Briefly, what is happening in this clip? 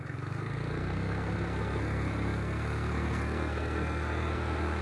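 Motorcycle engine running while riding, with wind noise on the microphone.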